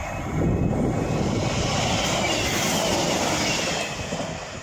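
Diesel multiple unit passing at speed over a level crossing close by. The rumble of its engine and wheels builds to a peak of wheel-on-rail hiss and rushing air about halfway through, then fades away. Gusts of wind buffet the microphone.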